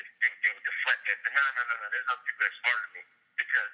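A person talking over a telephone line, the voice thin and narrow-band, with brief pauses between phrases.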